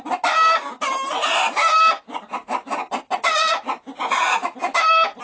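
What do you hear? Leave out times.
Chickens clucking and squawking in rapid, nearly continuous calls.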